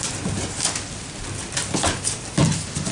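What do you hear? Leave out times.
Seven-week-old Parson Russell Terrier puppies at play: many irregular clicks and pattering steps of small paws on a wooden floor.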